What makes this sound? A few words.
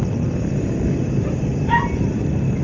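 background noise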